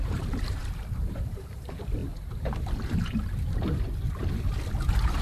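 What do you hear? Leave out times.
Wind buffeting the microphone on a small boat at sea, a steady low rumble, with water lapping against the hull and a few small knocks and splashes.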